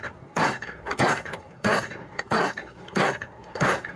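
Club hammer striking a metal piece clamped in a bench vise, bending its sides over to 90°. The blows come as a steady series of sharp strikes, a little under two a second, each with a short ring.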